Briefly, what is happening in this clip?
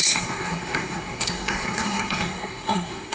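Irregular small metallic clicks and taps as a small screwdriver turns a small screw into aluminium parts, the light metal pieces knocking against each other now and then.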